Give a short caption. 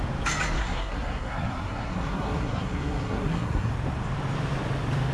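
Steady city road traffic: vehicle engines running and passing.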